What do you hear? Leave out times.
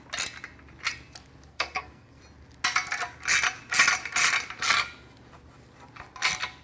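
Hand ratchet clicking in short, irregular runs as the bolts holding a transmission's parking-brake shoe assembly are run down by hand, with light metal clinks of socket and parts between the runs.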